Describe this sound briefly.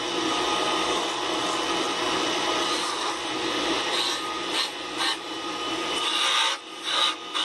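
Small wood lathe running steadily while a wooden quail call is turned on it: the motor hum under the scraping rasp of a cutting tool and sandpaper held against the spinning wood.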